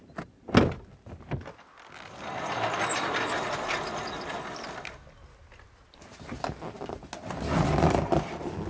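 A knock, then a large wooden sliding barn door rolling open along its track, a rumble that swells and fades over about three seconds. A second, lower rumble follows near the end.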